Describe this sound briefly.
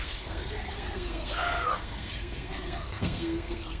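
Chickens clucking faintly in short, wavering calls.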